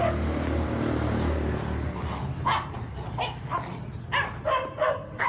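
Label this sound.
dog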